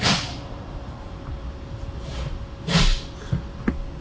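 Two short, sharp breaths through the nose, like sniffs or snorts, one just after the start and one about three seconds in.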